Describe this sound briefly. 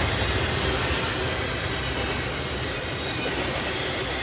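Double-stack intermodal freight train of container well cars rolling past.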